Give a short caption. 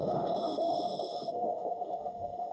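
Underwater recording of a scuba diver breathing through a regulator.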